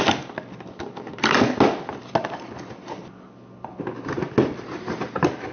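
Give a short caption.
Cardboard toy box with a clear plastic window being handled and opened by hand: scattered knocks, scrapes and crinkles of the packaging at irregular intervals, with quiet gaps between.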